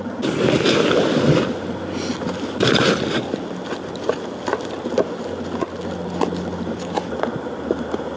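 A knife chopping chives on a plastic cutting board: sharp single taps of the blade hitting the board, irregular, about one or two a second, from about four seconds in. Before that, a burst of plastic rustling as the chives are handled, and a loud clatter of knocks near three seconds.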